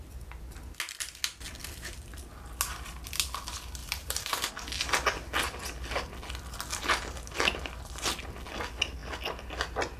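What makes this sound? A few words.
chewing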